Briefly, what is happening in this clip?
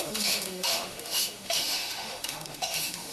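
Chowmein noodles being stir-fried on a large flat griddle: two metal spatulas scrape and clack against the griddle in a quick, irregular rhythm over a steady sizzle.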